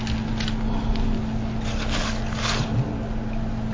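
Handfuls of shredded fresh cabbage dropped and pressed into a baking pan over a layer of cornflakes, giving a few soft rustles, over a steady low hum.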